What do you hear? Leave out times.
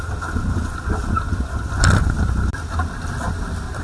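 Wind buffeting the microphone and water rushing past the hulls of a sailing catamaran moving at speed, a steady rush of noise.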